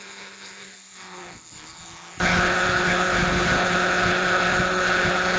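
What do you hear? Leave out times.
Small two-stroke model airplane engine running at high speed on a control-line Ringmaster.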